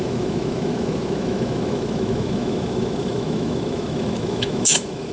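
A steady low rumble that drops slightly after a short, sharp hiss about five seconds in.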